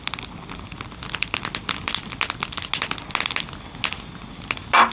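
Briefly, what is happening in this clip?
Split firewood crackling in a portable steel fire pit: irregular sharp snaps and ticks.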